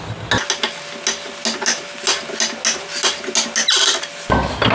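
Threaded insert being screwed into a wooden holdfast arm with a hex key: a run of faint, sharp clicks about three a second as the key is turned and reset. Near the end there is a louder stretch of handling noise.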